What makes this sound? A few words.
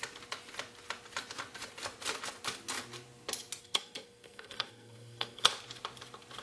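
plastic parts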